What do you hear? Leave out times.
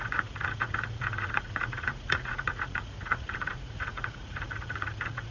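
Light, irregular tapping of raindrops on the car and camera housing.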